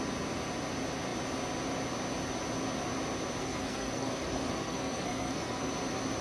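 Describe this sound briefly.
Amera Seiki TC-2L CNC lathe running a program, its spindle turning and tool axes feeding.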